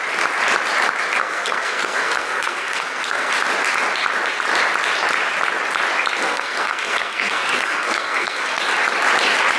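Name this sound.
audience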